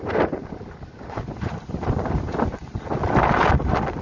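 Wind buffeting a phone's microphone in uneven gusts, with a strong gust about three and a half seconds in.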